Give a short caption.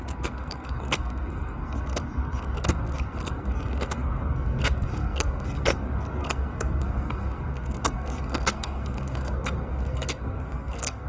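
Fixed-blade bushcraft knife (Sanrenmu Poised) whittling a wooden stick to a point.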